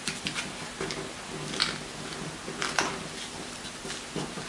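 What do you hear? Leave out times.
Paper sheet being rolled tightly by hand around a bullet and mandrel: faint, irregular crinkling and ticking of the paper, over a faint steady hum.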